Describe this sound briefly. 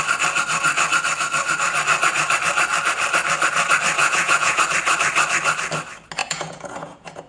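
A stiff hand brush scrubbing a metal belt buckle.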